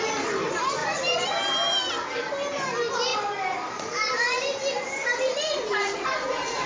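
A room full of young schoolchildren talking and calling out over one another, a continuous din of high overlapping voices.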